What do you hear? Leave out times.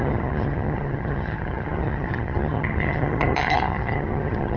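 Scattered sharp metal clinks with a short ring, from steel climbing hardware (snap hooks and carabiners) knocking against the step bolts and galvanized steel pole during a tower climb, over steady wind noise on the microphone.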